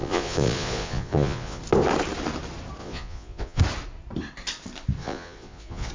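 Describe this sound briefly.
Repeated thuds and blows of a physical fight between people. The sharp knocks come irregularly.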